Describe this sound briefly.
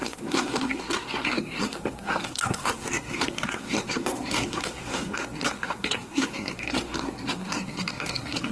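Close-miked eating sounds: biting into and chewing a fried-chicken bun burger with shredded green onion, with many crisp crunches and wet chewing sounds in an uneven rhythm.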